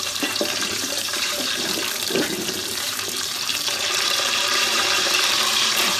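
Whole spices (cinnamon sticks, cardamom pods and bay leaves) sizzling in hot oil in an aluminium pot, stirred with a wooden spatula. The sizzle grows a little louder about two-thirds of the way through.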